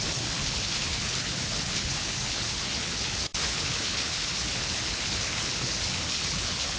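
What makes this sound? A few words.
running water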